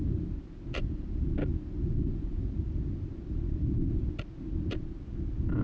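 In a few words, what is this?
camera knocking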